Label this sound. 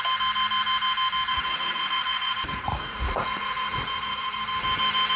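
ESC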